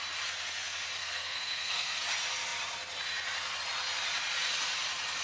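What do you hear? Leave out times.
Freight train cars rolling past: a steady rush of steel wheels on rail.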